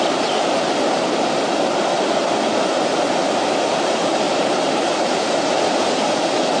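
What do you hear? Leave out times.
Elbe floodwater rushing and spilling over an embankment ledge into the Elbe-Havel Canal: a steady, unbroken rush of turbulent water.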